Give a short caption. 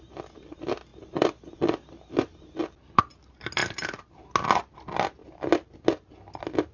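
Close-miked crunching and chewing as a person bites into crumbly white powdery blocks.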